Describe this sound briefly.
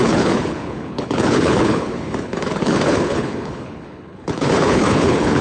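Fireworks going off in a dense barrage: rapid bangs and crackles running together into a continuous rattle that swells and fades in waves.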